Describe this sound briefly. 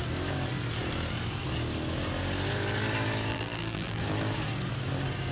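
ATV engine running while riding a dirt trail, a steady drone whose pitch shifts slightly with the throttle.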